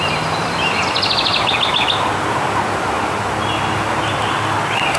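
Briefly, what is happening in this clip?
House wren singing.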